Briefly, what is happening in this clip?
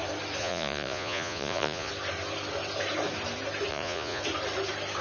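Steady sound of running water, with a low hum underneath.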